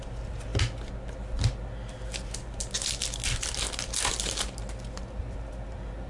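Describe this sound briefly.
Hockey trading cards being handled and shuffled by hand.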